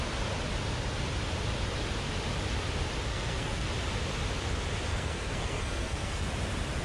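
Waterfall swollen with rainwater: a steady, unbroken rush of falling water, heaviest in the low rumble.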